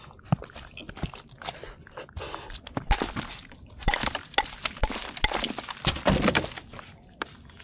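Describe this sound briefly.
Ice cubes tipped and shifted over fish in a styrofoam cooler, clinking and crunching in irregular bursts.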